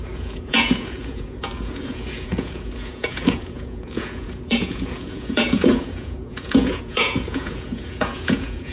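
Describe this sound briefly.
Plastic rice paddle knocking and scraping against the stainless steel inner pot of an Instant Pot while stirring and scooping cooked sushi rice, in a string of irregular sharp clicks and scrapes.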